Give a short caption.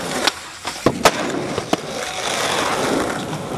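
Skateboards on concrete: wheels rolling with a steady grinding noise, broken by many sharp clacks of boards popping and landing across several tricks.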